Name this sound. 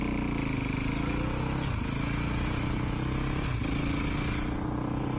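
motorcycle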